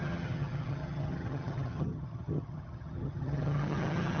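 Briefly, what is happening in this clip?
A motorbike's engine runs steadily while riding along a street.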